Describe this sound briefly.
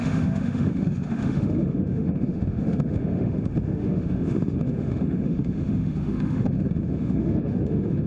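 Steady wind buffeting the microphone of a camera on a moving bicycle.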